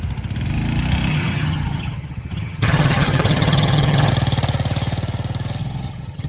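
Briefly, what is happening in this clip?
Small single-cylinder motorcycle engine revving up and down as the bike picks its way slowly over riverbed rocks.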